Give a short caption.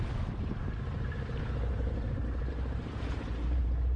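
Small fishing boat under way at sea: its motor running steadily, with water rushing along the hull and wind buffeting the microphone.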